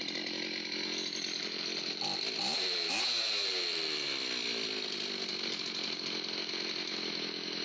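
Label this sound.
chainsaw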